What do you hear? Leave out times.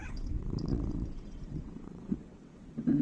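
Young orange-and-white cat purring steadily close to the microphone.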